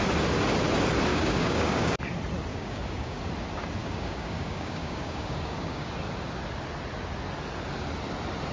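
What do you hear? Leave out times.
Montmorency Falls: the steady rush of a large waterfall, loud and close.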